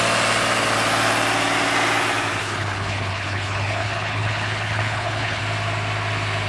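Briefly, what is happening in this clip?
John Deere 8210T tracked tractor's 8.1-litre six-cylinder diesel running under load while ploughing.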